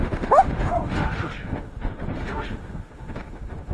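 Wind rushing over the onboard camera microphone of an RC glider skimming low over heather. A short rising cry sounds about half a second in, and a sharp knock comes near the end.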